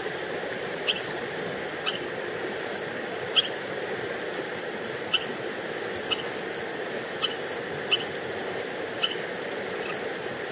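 An American red squirrel giving short, sharp high-pitched calls about once a second, ten or so in a row, over a steady background hiss.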